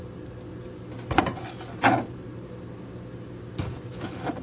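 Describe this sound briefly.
A cleaver cutting through raw chicken breast and knocking on a plastic cutting board: about seven irregular knocks, some in quick pairs, over a steady low hum.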